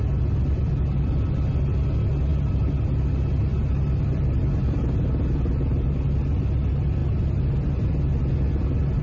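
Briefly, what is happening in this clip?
Helicopter engine and rotor noise heard from inside the cabin in flight: a loud, steady drone with a deep hum.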